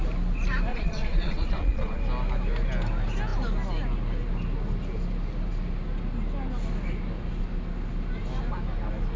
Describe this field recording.
Walking into the station, Binaural recordings